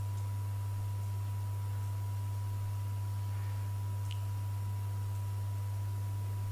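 Steady low electrical hum from the microphone and sound system, with a faint thin steady whistle above it. A faint tick about four seconds in.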